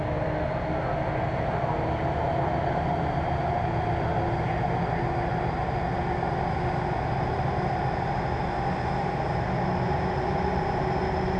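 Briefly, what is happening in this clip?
Sotetsu New 7000 series electric train running, heard from above its VVVF inverter. A high inverter whine rises slowly as the train accelerates.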